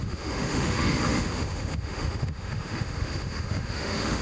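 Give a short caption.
Passenger train rumbling on the rails as it runs away around a curve, with wind buffeting the microphone.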